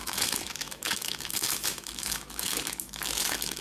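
Plastic ice cream bar wrapper crinkling and crackling as it is peeled open by hand, in a quick irregular run of crackles.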